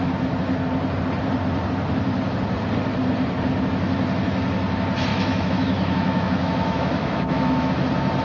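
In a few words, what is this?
diesel locomotive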